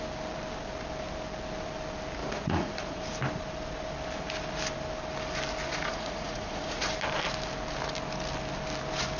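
A hot glue gun set down on a wooden table with one sharp knock, a smaller knock just after, then soft rustles and light taps as artificial flowers and leaves are pressed and arranged on a straw hat brim, over a faint steady hum.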